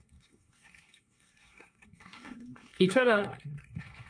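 A mostly quiet room with a faint steady low hum and small faint handling noises, then a short burst of a person's voice about three seconds in.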